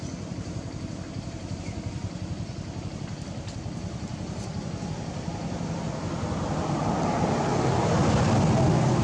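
Steady low outdoor rumble, like distant traffic, that swells louder over the last few seconds and then eases slightly.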